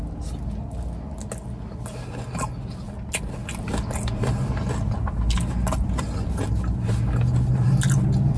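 Close-miked mouth sounds of a person eating fried chicken wings: biting and chewing, gnawing meat off the bone, with many small irregular clicks and crunches. A low steady hum grows louder through the second half.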